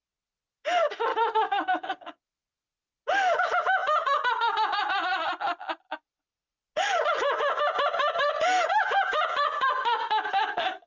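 A woman laughing loudly in three long bursts, each a fast run of high-pitched ha's, with dead silence between the bursts.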